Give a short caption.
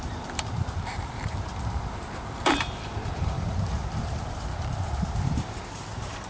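Handheld-camera handling noise: a low rumble on the microphone, with a few sharp clicks and knocks.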